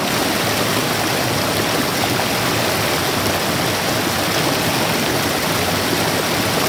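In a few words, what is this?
stream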